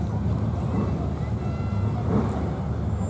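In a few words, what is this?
car engine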